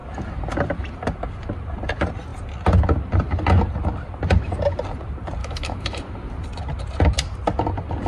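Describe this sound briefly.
Hard plastic parts of a car side-mirror assembly clicking and knocking as they are handled and fitted together.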